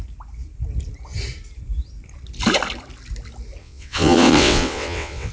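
A hooked carp splashing and thrashing at the water's surface as it is played in close to the bank: a short splash about two and a half seconds in, then a louder, longer splash about four seconds in.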